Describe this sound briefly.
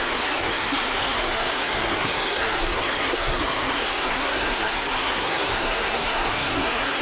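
Mountain stream running, a steady rush of water.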